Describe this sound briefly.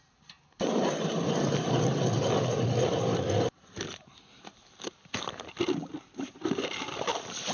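Hand ice auger cutting through lake ice.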